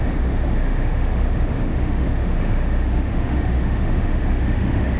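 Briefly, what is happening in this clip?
Loud, steady drone of a ferry's engine room machinery.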